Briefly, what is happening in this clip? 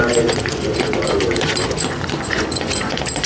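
A puppy eating wet canned dog food mixed with kibble from a plastic bowl: quick, irregular licking, smacking and chewing clicks.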